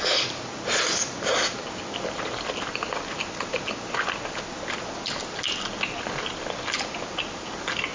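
Close-miked mouth sounds of chewing a mouthful of green-lipped mussel and rice, wet smacks and clicks. The louder chews come in the first two seconds, then fainter scattered clicks.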